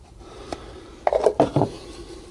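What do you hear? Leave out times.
Handling sounds on a workbench: a few faint clicks.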